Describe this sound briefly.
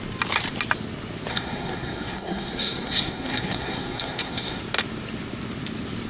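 A metal spoon clinking and tapping against a stainless steel tray and the fish as it packs in the stuffing.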